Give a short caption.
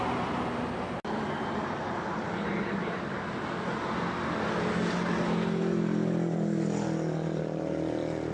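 Road traffic: a steady hum of vehicle engines and tyres.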